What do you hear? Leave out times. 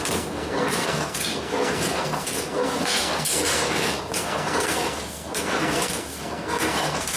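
Antique Olin stationary gas engine running.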